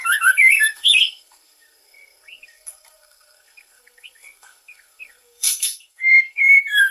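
Female white-rumped shama calling in two bursts of quick whistled notes that slide up and down, with soft scattered notes between them and one sharp click about five and a half seconds in. Calls of the female like these are played to excite a male shama into mating condition.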